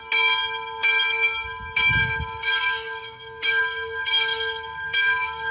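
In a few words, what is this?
church bell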